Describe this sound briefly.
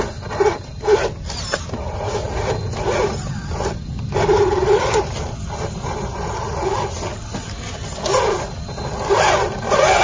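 Scale RC crawler truck's small electric motor and gear drive whining, rising and falling in pitch with the throttle, with the tyres scraping and crunching through loose dirt.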